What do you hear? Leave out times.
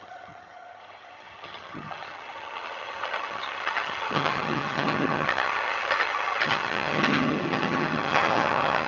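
Kanto Railway KiHa 2200-series single-car diesel railcar running past, its wheels clicking over the rail joints.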